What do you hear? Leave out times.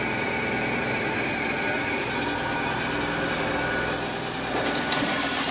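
Soudronic AFB 108 automatic can body welder running with a steady mechanical hum.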